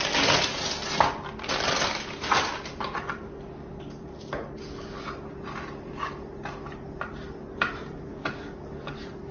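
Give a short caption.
Kitchen utensils clinking, tapping and scraping against dishes during food preparation.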